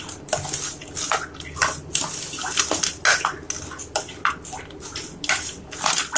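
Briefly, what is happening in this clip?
A mix of roasted nuts, oats and sesame with date paste and honey being stirred by hand in a stainless steel bowl.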